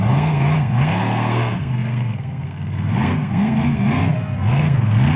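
Monster truck engine revving hard, its pitch climbing and dropping again and again, about three times a second in the later part, with one longer fall in pitch after about a second.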